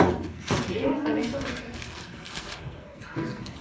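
Children's voices talking in a room, with two brief loud sounds within the first second.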